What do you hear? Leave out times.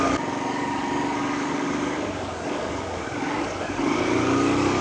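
Small motorcycle engine running at low, steady revs while being ridden gently uphill.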